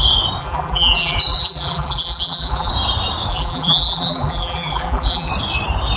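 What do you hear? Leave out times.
Small garden birds chirping and twittering, many short calls overlapping, over a steady background hiss and hum.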